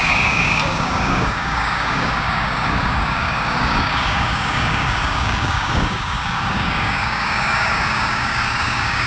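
Pressure washer running steadily: a continuous engine drone under a broad hiss of spraying water. A high steady whine cuts out about half a second in.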